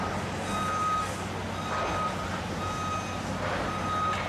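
Backup alarm of a dump truck beeping steadily about once a second, over the low, steady running of a diesel engine.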